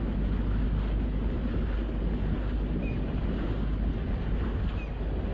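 Steady low rumble of wind on the microphone aboard a boat on the water, with rushing water noise and a few faint short chirps.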